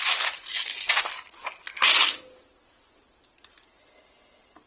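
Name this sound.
packet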